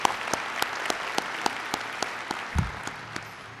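An audience applauding, with one person's sharp, evenly spaced claps standing out close by. The applause dies away about three and a half seconds in, with a low thump near the end.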